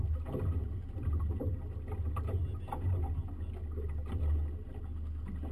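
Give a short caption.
Small boat's outboard motor running steadily at low speed, with uneven gusts and bumps of wind and water noise over it.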